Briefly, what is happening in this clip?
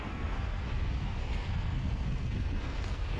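Wind buffeting a GoPro's microphone on the move: a steady, heavy low rumble with a faint hiss and a few small ticks.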